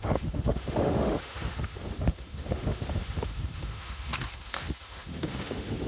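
Wind buffeting the microphone of a camera carried by a skier moving downhill, a heavy uneven rumble, with skis hissing and scraping over packed snow.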